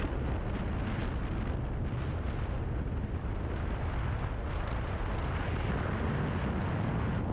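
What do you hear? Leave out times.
Heavy, steady wind buffeting on the microphone of a Honda PCX 160 scooter riding at highway speed, close to 100 km/h, drowning out other sound.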